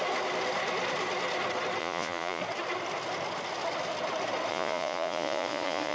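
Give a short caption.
Rail-mounted golf cart rolling along a railway track, its wheels running steadily on the rails, heard from on board.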